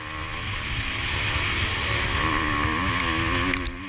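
Motocross bike engine at racing throttle, heard on board: the engine note climbs in pitch and loudness, then dips sharply near the end as the throttle is shut, with a couple of sharp clicks around that moment.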